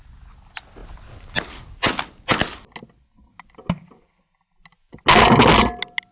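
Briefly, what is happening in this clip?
Shotgun shots at a flushed quail.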